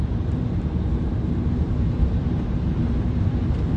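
Steady low rumble of road and engine noise inside a moving car's cabin, with a faint steady hum.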